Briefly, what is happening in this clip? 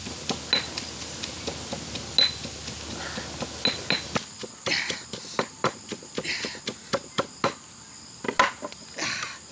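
Pestle pounding chillies and garlic in a stone mortar.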